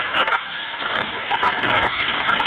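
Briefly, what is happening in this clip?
Choppy sea water rushing and splashing against a sea kayak's hull and deck as it is paddled, a steady loud rush.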